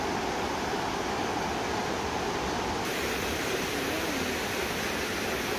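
Shallow mountain stream rushing steadily over rocks and through small rapids.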